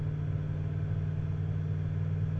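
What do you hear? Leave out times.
Tow vehicle's engine running steadily while driving.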